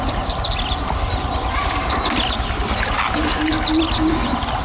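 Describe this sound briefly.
Irregular water splashes and trickling as a person wades in a shallow pond and dips, fills and pours a plastic bucket.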